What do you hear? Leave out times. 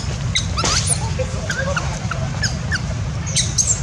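Baby macaque giving short, high-pitched squeaks and chirps at irregular intervals, over a steady low hum.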